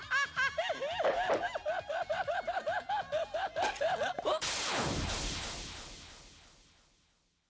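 A man's rapid staccato cackling laugh, about five 'ha's a second, high at first and dropping lower about half a second in. About four and a half seconds in it gives way to a loud sweeping burst that falls in pitch and fades away.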